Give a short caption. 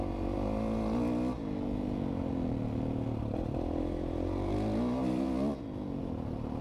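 2016 Kawasaki KX450F's single-cylinder four-stroke engine under hard acceleration on a trail ride, its pitch climbing several times as it revs out and falling back at each gear change or throttle lift.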